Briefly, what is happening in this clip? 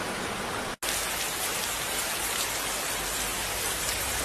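Steady rain falling.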